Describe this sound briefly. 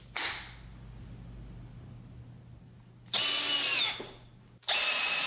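Milwaukee M12 cordless screwdriver and hex impact driver driving long construction screws into wood.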